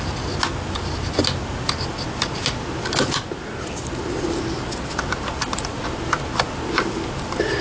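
Scattered light clicks and taps at an irregular pace, with a close pair loudest about three seconds in, from the cam selector mechanism of a Singer 401A sewing machine being worked by hand.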